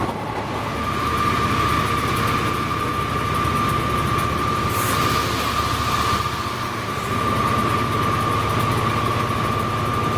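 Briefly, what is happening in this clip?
Class 67 diesel locomotive working a train, its EMD two-stroke V12 engine giving a steady low hum and a steady high whine over rolling wheel and rail noise. A few sharp clatters pass by along the way.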